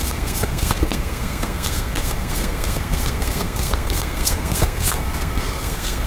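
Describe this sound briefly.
A deck of tarot cards shuffled by hand.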